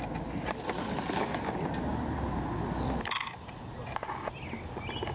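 Outdoor background noise: a steady low rumble with scattered clicks and knocks, dipping briefly about three seconds in.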